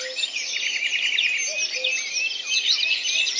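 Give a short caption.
Chorus of many songbirds chirping and twittering densely.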